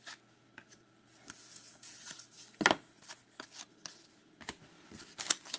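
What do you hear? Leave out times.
A trading-card pack wrapper is torn open and crinkled, with packaging handled alongside.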